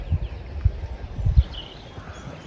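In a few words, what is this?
ambience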